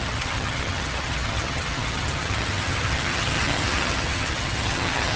Innstraße, Innsbruck, Österreich - Rain and Thunder under the trees
Rain thunder under, vogelweide, waltherpark, st. Nikolaus, mariahilf, innsbruck, stadtpotentiale 2017, bird lab, mapping waltherpark realities, kulturverein vogelweide, telefon klingelt
Innsbruck, Austria, June 2017